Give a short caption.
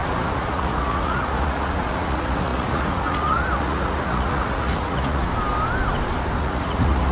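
Steady city traffic hum.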